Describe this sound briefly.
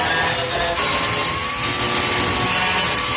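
Stick (arc) welding on a steel-tube tricycle sidecar frame: a steady crackling, sizzling hiss.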